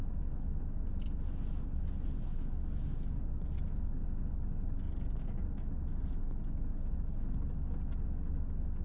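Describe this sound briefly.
Steady low rumble of a tractor-trailer truck's diesel engine running, with a few faint ticks scattered through it.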